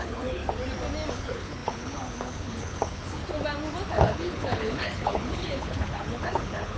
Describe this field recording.
Pedestrians on Rue du Roi de Sicile. Binaural recording.